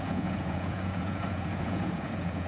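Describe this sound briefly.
Kubota DC70 combine harvester's diesel engine running steadily under load as it cuts rice, a loud, even hum with little change in pitch.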